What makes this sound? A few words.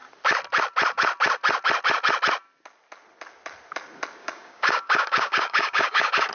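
airsoft gun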